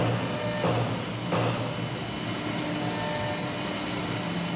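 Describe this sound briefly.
Three-axis CNC router's air-cooled spindle running at high speed while its bit engraves lettering into a wooden board: a steady high whine with cutting hiss, and short humming tones that come and go as the head moves between strokes.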